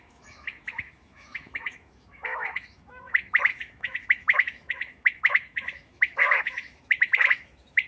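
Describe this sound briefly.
Many caged quails calling together. Short, sharp calls repeat and overlap one another without a break. These are quails kept as calling birds for quail hunting.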